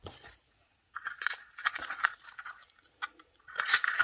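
Kitchen knife cutting through small sweet peppers: clusters of short, crisp cuts about a second in, around two seconds, and again near the end, after a soft knock at the start.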